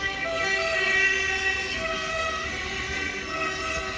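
SNCF TGV high-speed train rolling slowly into the station, with a steady whine of several high tones over a low rumble.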